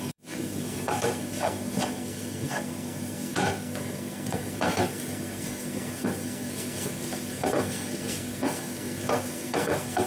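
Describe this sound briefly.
A spoon knocking and scraping against a frying pan and a steel bowl as sautéed cauliflower crumbs are stirred and transferred into beaten eggs.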